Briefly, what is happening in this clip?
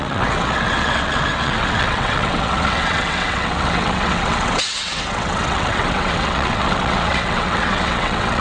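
International 2554 dump truck's engine idling steadily.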